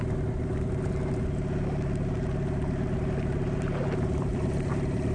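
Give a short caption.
Hidea 9.9 hp outboard motor pushing the boat along at a steady low trolling speed.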